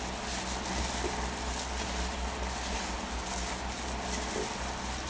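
Thin plastic food-prep gloves crinkling and crushed crackers rustling as balls of mashed banana are rolled by hand in a glass bowl, with a few faint light ticks, over a steady low hum and hiss.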